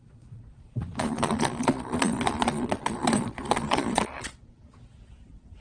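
Hand-cranked desk pencil sharpener grinding a pencil: a rapid clicking, rattling grind for about three seconds, starting about a second in and stopping suddenly.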